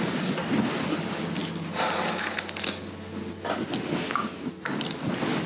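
Cloth rustling and handling noise close to a clip-on microphone: a towel patted over the face and a small bottle handled, in irregular short strokes.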